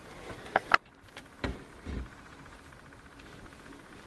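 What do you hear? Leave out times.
Rummaging through dark wooden storage furniture.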